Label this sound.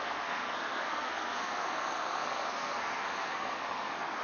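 traffic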